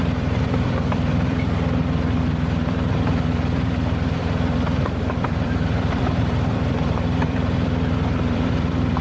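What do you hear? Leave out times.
A 7¼-inch gauge miniature diesel-outline locomotive running at a steady speed: a constant engine drone with a steady hum, and now and then short clicks and knocks from the wheels on the track.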